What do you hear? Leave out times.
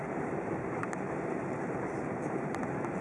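Steady cabin noise inside an Airbus A320 taxiing: the engines running at low power under a constant rush of air, with a steady low hum.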